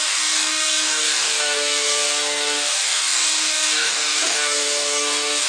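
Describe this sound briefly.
Corded angle grinder running steadily while it shaves the weathered surface off an old wooden board. The motor's pitch steps up and down as the tool is worked along the wood.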